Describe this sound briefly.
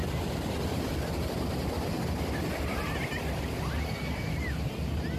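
Steady beach ambience: surf washing and wind buffeting the microphone.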